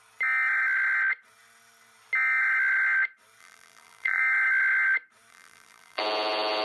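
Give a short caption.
SAGE 1822 EAS ENDEC sending an Emergency Alert System alert.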